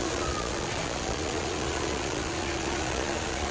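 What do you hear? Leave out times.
Steady rushing background noise of a busy indoor exhibit hall, with a faint steady hum and faint crowd voices.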